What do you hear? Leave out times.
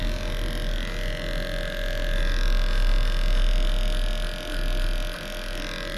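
Electric dog-grooming clippers running with a steady hum as they shave off a matted coat down to the skin.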